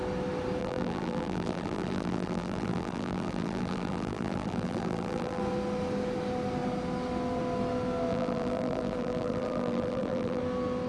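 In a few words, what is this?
subway train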